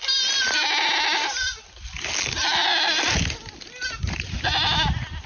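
A goat kid bleating three times in long, quavering calls, a kid calling for its mother.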